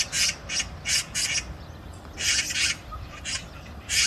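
Oriental magpies and azure-winged magpies squabbling over perches on a power line: quick series of harsh, raspy calls, with a short lull around the middle before the calling picks up again near the end.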